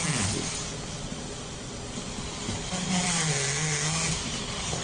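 Hexapod robot's small plastic-geared servos whirring and grinding as the legs move, in a short burst at the start and a longer, louder burst about three seconds in. The servo gears are badly worn.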